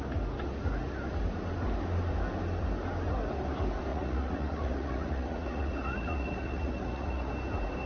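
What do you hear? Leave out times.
Electric Matterhorn Gotthard Bahn train running on its line, a steady whine of several held tones with a high-pitched tone above them.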